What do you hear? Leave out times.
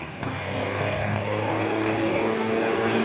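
Heavy diesel semi-truck engines pulling under full throttle with loaded trailers, a steady deep drone.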